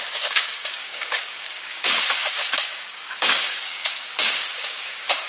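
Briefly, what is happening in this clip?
Chopping with a blade, as when cutting into a palm stem to get at the bud.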